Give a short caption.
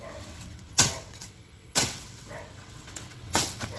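Thick, overgrown grass and weeds being slashed by hand with a blade.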